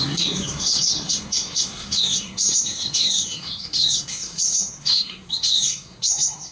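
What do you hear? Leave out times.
Caged Horsfield's bush lark (branjangan, parva race) singing non-stop: a rapid, busy stream of short, high chirping notes with hardly a pause.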